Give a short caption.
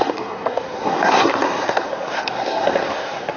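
Skateboard wheels rolling on the concrete of a skatepark bowl.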